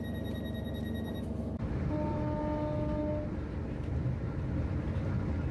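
Class 317 electric multiple unit at the platform: a steady high door-closing warning tone sounds over the train's low rumble as the doors shut, then stops. About one and a half seconds in, a short steady tone of a second or so sounds over the continuing rumble.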